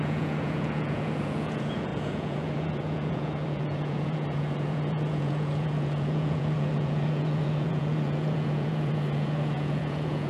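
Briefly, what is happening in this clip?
A steady mechanical hum: one constant low tone under an even hiss, unchanging throughout.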